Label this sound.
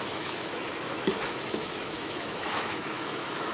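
cooking pot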